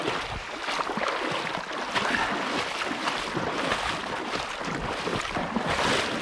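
Hurried footsteps sloshing and splashing through knee-deep shallow seawater: a continuous, irregular splashing.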